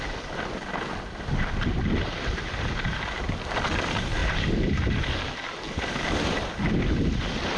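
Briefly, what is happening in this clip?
Wind rushing over a GoPro's microphone while skiing downhill, with skis sliding over snow. The noise runs loud and unsteady, with a low rumble.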